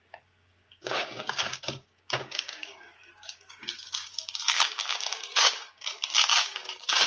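Wrapper of a baseball card pack being torn open and crinkled, starting about half a second in as irregular crackling rustles.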